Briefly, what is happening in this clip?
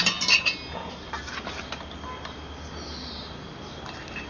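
A metal spoon clinking against a stainless-steel bowl and the rim of a glass pickling jar while flour-coated pork is scooped into the jar.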